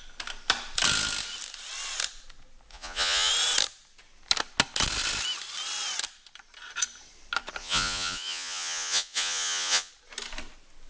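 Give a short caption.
Cordless impact driver run in repeated short bursts, its motor whining up and down as it spins out bolts from the aluminium main-bearing cradle of a Volvo T6 straight-six engine block.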